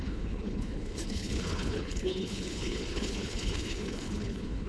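Steady low rumble of shop background noise, with rustling from about one to four seconds in as fabric brushes close against the microphone.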